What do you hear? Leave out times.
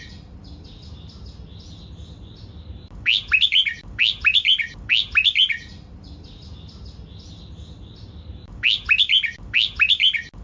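Red-whiskered bulbul singing.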